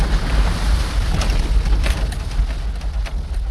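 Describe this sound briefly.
Engine and tire noise of a Chevrolet vehicle heard from inside the cab while it drives over a rough dirt track: a steady low rumble with scattered light rattles and clicks.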